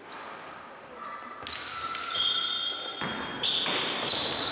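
Basketball game play on an indoor court: the ball bouncing, with short high-pitched squeaks at different pitches, growing busier from about one and a half seconds in, and voices in the hall.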